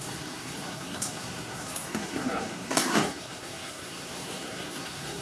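Chicken curry simmering in a steel karahi with a steady bubbling hiss. Around two to three seconds in, a metal spatula scrapes and clanks against the pan, loudest just after three seconds.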